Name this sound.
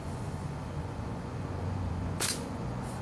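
BB gun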